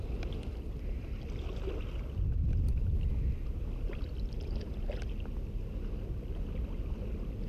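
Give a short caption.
Wind rumbling on the microphone over small waves of choppy river water lapping around the wading angler.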